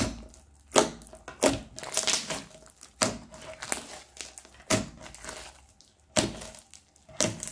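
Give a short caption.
Crunchy slime packed with small beads, first stirred with a spatula in a bowl, giving scattered clicks and squelches.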